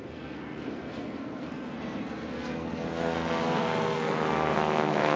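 Propeller aircraft engine droning steadily and growing louder as the plane approaches.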